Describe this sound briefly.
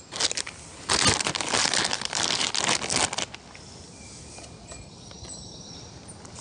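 A clear plastic parts bag crinkling and rustling as it is handled, in two spells.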